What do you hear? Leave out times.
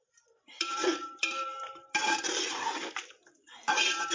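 A perforated steel spoon scraping and knocking against a metal pot while stirring a wet potato and carrot curry. The pot rings with each stroke.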